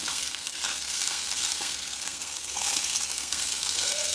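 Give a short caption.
Cumin, peas and ginger-garlic paste sizzling in hot oil in a non-stick frying pan, with a wooden spoon scraping and clicking against the pan as it is stirred.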